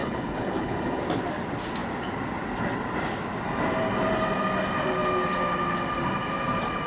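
Keio 9000 series electric train heard from inside the carriage, running with a steady rumble of wheels on rail. From about four seconds in, a whine from the traction motors sets in, several tones at once, falling in pitch in small steps as the train slows into a station.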